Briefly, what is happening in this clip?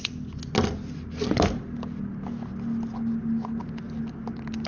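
Close handling of a small cardboard diecast-car box sealed with clear tape: light taps and rustles.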